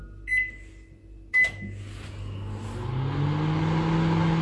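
Panasonic microwave oven: two short keypad beeps, about half a second and one and a half seconds in, then the oven starts running with a hum that rises in pitch and level as it gets going, reheating a mug of coffee.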